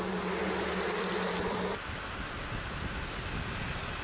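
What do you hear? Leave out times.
Road traffic heard from a moving scooter: a steady rush of wind and road noise with motor vehicles passing in several swells.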